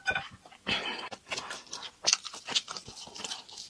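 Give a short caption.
Close-miked eating: several long slurps of hot-and-sour noodles, with wet chewing and lip smacks between them.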